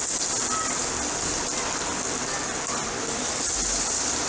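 Chana dal pakoda patties sizzling as they deep-fry in hot oil in a steel kadai. The sizzle starts suddenly as the batter goes in, and a few sharper pops sound through it.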